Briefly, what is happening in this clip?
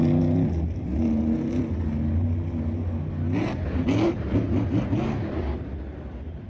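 Monster truck's supercharged V8 engine running and being revved.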